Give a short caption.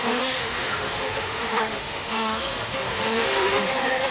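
Honey bees buzzing close by: a steady wingbeat hum with a slightly wavering pitch, swelling briefly now and then as bees move near.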